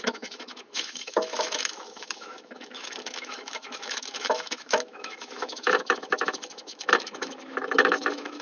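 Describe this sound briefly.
Self-adhesive marble-print wallpaper being peeled, pressed and smoothed onto a tabletop by hand: irregular crackling, rustling and scratching of the plastic sheet under the palms.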